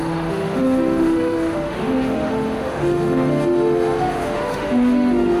neoscenes: holiday piano for shoppers
Pleasanton, CA, USA, December 2010